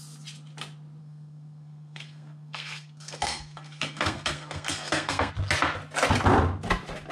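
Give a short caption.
Clear plastic packaging from a card collection box being handled.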